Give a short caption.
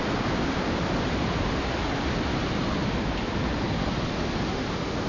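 Fast glacial meltwater stream rushing loudly and steadily.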